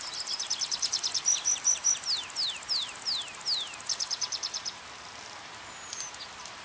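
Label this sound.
rain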